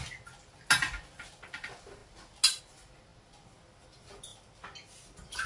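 A few scattered clinks and knocks of cutlery against a glass bowl and plate, the sharpest about half a second in and about two and a half seconds in, then two more close together near the end, with quiet between.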